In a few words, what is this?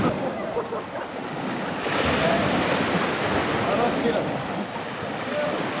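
sea waves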